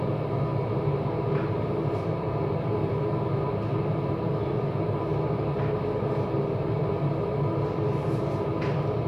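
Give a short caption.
A steady mechanical hum, like a motor or fan running, holding several even tones without change.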